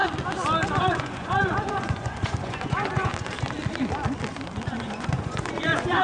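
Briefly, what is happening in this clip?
Teenage footballers shouting calls to one another across an outdoor pitch during play, in short bursts throughout, too distant and overlapping to make out words.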